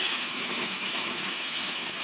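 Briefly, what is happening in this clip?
Table saw blade cutting through aluminium plate.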